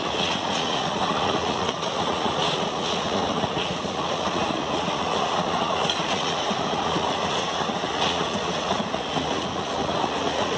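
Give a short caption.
Passenger train coaches rushing past at about 72 km/h, a steady roar of wheels on rail.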